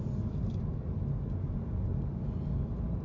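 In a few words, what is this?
car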